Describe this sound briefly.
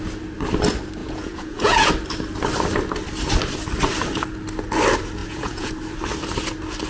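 A nylon Skechers duffle bag being handled and unzipped: fabric rustling and zipper pulls in irregular bursts.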